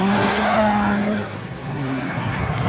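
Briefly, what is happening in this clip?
Ford Escort rally cars driven flat out on a loose gravel stage, engines revving hard and rising and falling in pitch through repeated gear changes and lifts, over tyre and surface noise.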